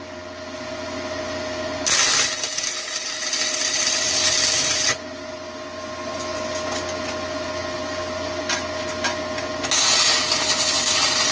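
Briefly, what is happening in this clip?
Forney 100ST stick welder burning 3/32-inch 6013 rods at 75 amps to tack 1/8-inch steel plate.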